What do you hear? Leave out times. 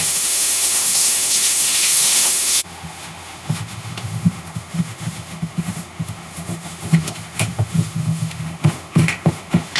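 A cloth wiping and rubbing over a glass-top gas hob.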